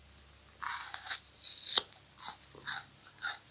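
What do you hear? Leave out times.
Frozen french fries crunching: a long run of short, sharp, irregular cracks.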